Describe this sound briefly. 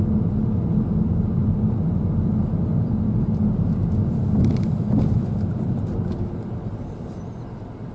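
Road and engine noise inside a moving car's cabin, a steady low rumble.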